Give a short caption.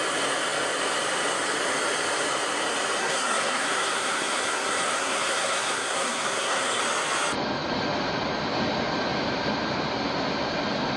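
Steady roar of jet aircraft engine and airflow noise.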